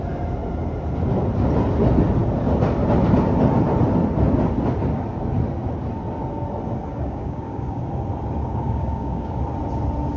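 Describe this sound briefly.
Kawasaki C151 metro train running between stations, heard on board: a continuous rumble of wheels on rail with a faint steady motor whine.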